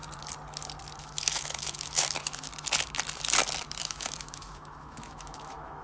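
Foil wrapper of a Match Attax trading-card pack being torn open and crinkled by hand, a dense crackling that is loudest from about one to three and a half seconds in, then dies down as the cards are drawn out.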